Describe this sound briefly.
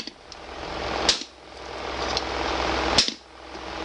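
Blacksmith's hand hammer striking a red-hot 52100 bearing-steel parang blade on a steel anvil.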